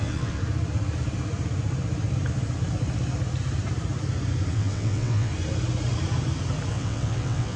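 Steady low rumble of an engine idling, with a faint hum of steady tones above it.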